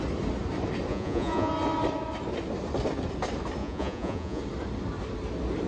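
Mumbai local electric train running with a steady rumble and wheel clatter, and a short horn note of about a second sounding near the start.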